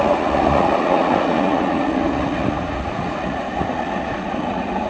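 Indian Railways EMU (electric multiple unit) local train running along the track, a steady rushing noise mixed with wind on the microphone, easing a little in the second half.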